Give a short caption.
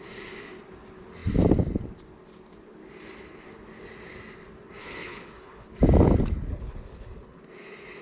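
Adhesive vinyl and its backing sheet being handled and pressed onto a clear acrylic cutout by hand: irregular scraping, crackling and clicking of film and paper under the fingers.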